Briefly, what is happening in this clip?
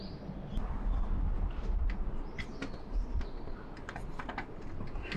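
Glass-panelled shop door being opened: scattered light clicks and ticks.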